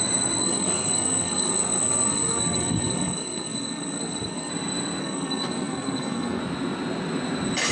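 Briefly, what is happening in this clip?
A Greater Anglia Class 755 bi-mode multiple unit approaching and running through the station, growing steadily louder, with a high steady squeal from the wheels and a whine that falls in pitch as it passes.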